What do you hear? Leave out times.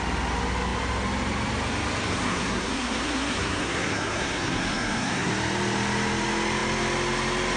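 Porsche Cayenne Turbo's EA825 twin-turbo V8 pulling under load on a chassis dynamometer.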